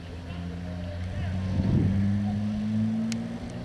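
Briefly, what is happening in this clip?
A motor vehicle engine running steadily.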